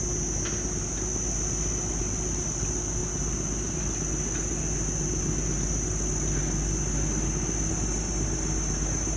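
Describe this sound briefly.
Diesel engine of a loaded steel river cargo barge passing close by, a steady low drone with a hum that grows slightly louder as it nears. A constant high-pitched insect drone runs over it.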